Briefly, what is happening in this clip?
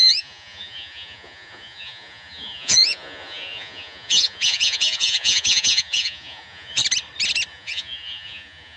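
Several brown-throated sunbirds (sogon) chirping and twittering together.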